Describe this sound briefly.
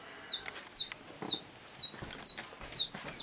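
Day-old bantam chicks peeping.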